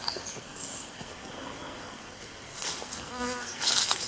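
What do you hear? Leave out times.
Footsteps along a grassy dirt trail, brushing through bamboo grass.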